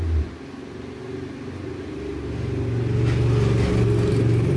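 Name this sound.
rumble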